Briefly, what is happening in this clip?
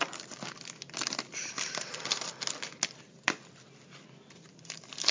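Foil trading-card packs being torn open and crinkled by hand, in a run of irregular bursts of tearing and rustling.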